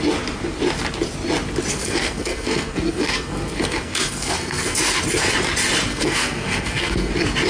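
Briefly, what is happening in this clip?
Close-miked crunching and crackling of crushed frozen ice being chewed and scooped with a wooden spoon from a bowl: a continuous run of sharp crunches.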